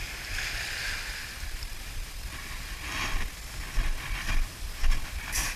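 Wind rumbling on a body-worn camera's microphone, with several sharp crunches and knocks in the second half as footsteps cross a pebble beach.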